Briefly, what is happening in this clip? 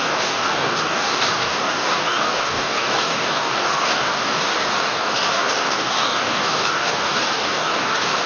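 Steady rain falling, an even hiss with scattered drop ticks.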